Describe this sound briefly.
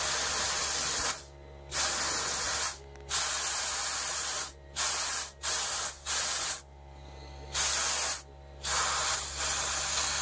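Compressed air blasting into the back of a seized motorcycle front brake caliper to push its pistons out: loud hissing blasts, short and long, cut on and off many times.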